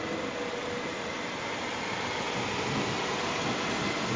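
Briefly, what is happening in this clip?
Steady motor-vehicle engine hum under a broad hiss.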